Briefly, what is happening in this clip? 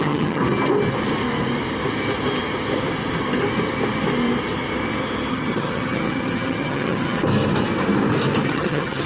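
Liebherr R980 SME crawler excavator's diesel engine running steadily under load as its steel bucket digs and scrapes through a pile of limestone rocks, with rocks clattering and knocking against the bucket and each other throughout.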